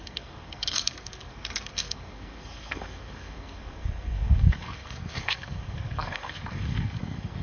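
Pond water sloshing and splashing lightly as a pole and a net are worked in the shallows. There are sharp clicks about a second and one and a half seconds in, and a low rumble a little past halfway.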